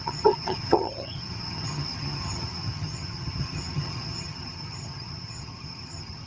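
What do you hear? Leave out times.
Night-singing insects: a steady high trill.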